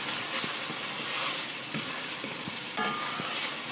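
Diced carrots, celery and shallots sizzling in hot oil in an enameled cast-iron skillet while a wooden spoon stirs them, scraping and knocking against the pan. The sharpest knock comes about three seconds in.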